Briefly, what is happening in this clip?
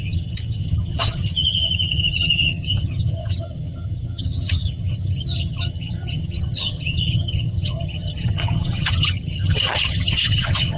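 Insects droning steadily at a high pitch, with birds calling over them: a long trilled series.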